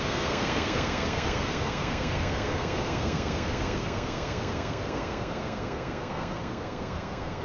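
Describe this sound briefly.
Ocean waves washing.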